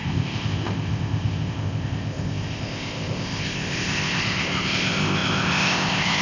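Off-road 4x4's engine running with a steady drone, growing louder toward the end.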